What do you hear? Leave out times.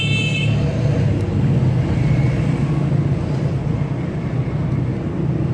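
Steady road traffic, engines running.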